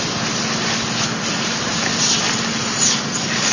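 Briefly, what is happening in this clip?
Shrill, steady high-pitched buzzing of a forest insect chorus.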